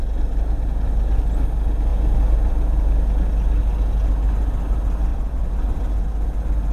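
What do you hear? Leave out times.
Passenger coaches rolling slowly past on an adjacent track, a steady low rumble with no sharp clatter.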